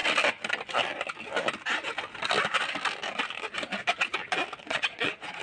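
Long latex modelling balloon being twisted and wrapped by hand: the rubber rubs and creaks against itself in a dense, irregular run of scratchy sounds.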